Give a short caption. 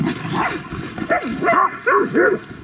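Dogs barking in short bursts while they chase and play.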